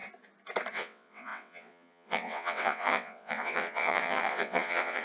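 Computer keyboard typing: a few short bursts of keystrokes at first, then fast, continuous typing from about two seconds in.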